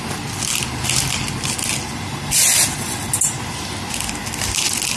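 Light rustling and crackling of crisp sev (fried gram-flour noodles) being sprinkled by hand onto filled puris on a plastic plate, in a few short scratchy bursts, the longest about halfway through, over a faint low hum.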